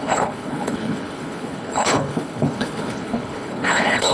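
Metal-on-metal handling of a bicycle hub and steel tools at a bench vise: a few sharp, ringing metallic clinks and knocks, the loudest about two seconds in and another near the end.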